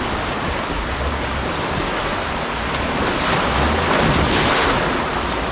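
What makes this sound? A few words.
jeep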